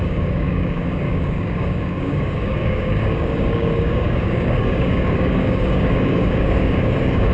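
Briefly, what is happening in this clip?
A 4x4 off-road vehicle's engine running as it drives along a snowy track.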